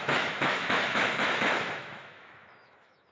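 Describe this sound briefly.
Gunfire: two single shots.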